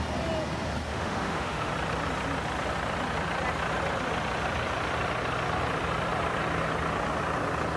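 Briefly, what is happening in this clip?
Vintage farm tractors, Farmalls among them, running slowly in a line with a steady low engine hum, over the chatter of a crowd.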